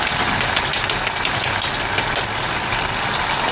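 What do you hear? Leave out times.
Kitchen cooking sounds.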